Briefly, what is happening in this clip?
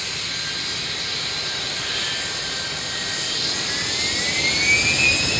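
Boeing 737 Classic's CFM56 turbofan engines spooling up for takeoff.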